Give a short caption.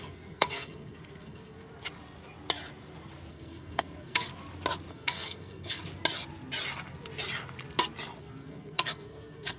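Metal spatula scraping and knocking against a large aluminium wok as meat and vegetables are stirred in coconut milk.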